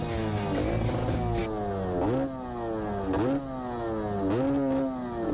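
Yamaha 125Z's 125 cc two-stroke single-cylinder engine revving as the bike sets off, heard from on board: the pitch jumps up sharply four times, about once a second, and sags away after each jump.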